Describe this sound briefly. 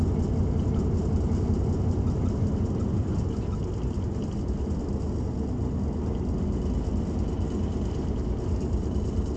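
Hitachi HBU-20 diesel-electric locomotive running, heard from its cab: a steady low engine and wheel rumble.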